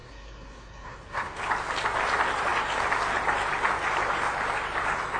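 Audience applauding, starting about a second in, holding steady, and dying away near the end.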